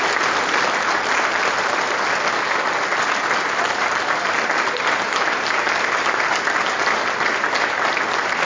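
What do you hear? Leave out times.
Crowd applauding.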